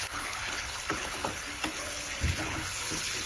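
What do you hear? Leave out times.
Tomato and chilli sauce sizzling in hot butter with fried onions and garlic as it is poured into the pan.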